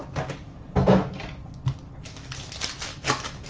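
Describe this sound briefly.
A cardboard box of hockey cards being opened by hand and its foil packs pulled out and set down on a glass counter: an irregular run of rustles and scrapes broken by sharp light taps.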